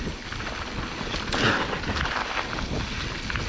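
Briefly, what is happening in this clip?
Wind buffeting the microphone of a mountain bike rider's camera on a fast trail descent, over a steady rumble of tyres on dirt, with short clatters of the bike rattling over bumps.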